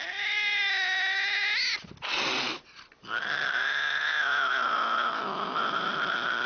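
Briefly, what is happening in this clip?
White fold-eared cat yowling and growling in an angry threat display.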